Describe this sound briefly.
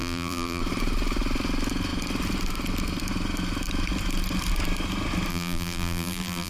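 Motorcycle engine running steadily while riding a rough dirt road, with tyres crunching over gravel and many small rattles and clicks.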